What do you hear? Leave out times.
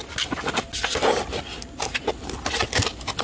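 Cardboard product box being opened and its packed contents handled.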